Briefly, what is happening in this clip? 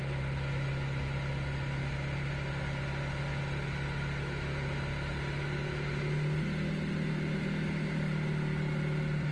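Electric mountain bike's mid-drive motor humming steadily while ridden, its pitch stepping up and down several times.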